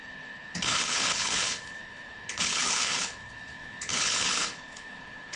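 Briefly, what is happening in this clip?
Wire-feed welder arc crackling on steel tubing in short stitch-weld bursts.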